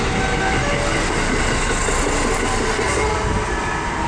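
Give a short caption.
JR West commuter electric trains running through the station: wheels rumbling on the rails, with a steady electric motor whine.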